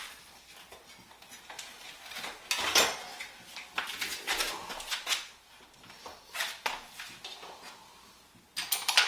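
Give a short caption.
Mountain bike rear wheel being refitted into the frame: irregular clicks, knocks and metallic chain rattle as the cassette is worked into the chain and the axle goes in.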